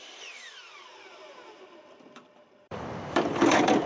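Electric miter saw motor spinning down after cutting 3-inch PVC pipe, its whine falling in pitch over about two seconds. After a short gap, a run of loud knocks and clatter near the end.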